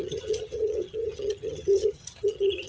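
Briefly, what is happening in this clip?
A flock of young ducklings calling continuously in soft, wavering low trills, with now and then a short high peep.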